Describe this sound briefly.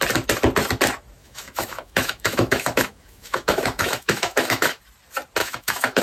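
Tarot cards being handled: clusters of quick papery clicks and taps, with short gaps between them.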